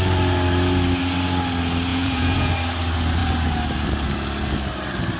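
Off-road 4x4's engine pulling steadily in low-range gear over bumpy ground, then easing off and dropping a little in level about five seconds in.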